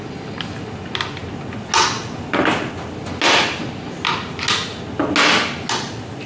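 Steel crimping-die segments clacking as they are fitted one by one into the die head of a crimping machine: about ten short, sharp clacks at uneven intervals.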